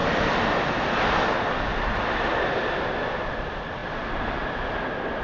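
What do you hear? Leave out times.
Boeing 787-8 airliner with Rolls-Royce Trent 1000 engines on its landing rollout: the jet engine roar fades as the aircraft slows and moves away down the runway, with a steady high whine slowly dropping in pitch.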